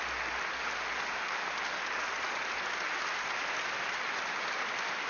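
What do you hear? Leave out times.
Audience in a concert hall applauding steadily.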